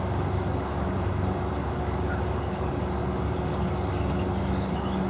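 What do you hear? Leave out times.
A steady low mechanical hum and rumble that holds at one level throughout, with a few faint high chirps and light regular ticks over it.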